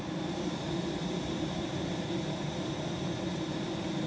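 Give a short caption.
Steady aircraft noise of an Airbus A320neo heard from inside the cabin.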